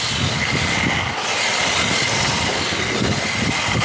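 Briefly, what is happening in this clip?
Electric motor and gears of a WPL D12 kei drift truck, a small RC model, running, with its tyres on asphalt. The sound grows louder and fades again several times as the truck drives past and away, and a thin steady whine sits over it.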